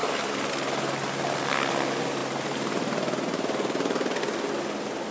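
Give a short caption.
Helicopter hovering low.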